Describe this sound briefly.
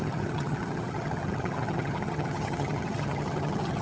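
A boat engine running steadily.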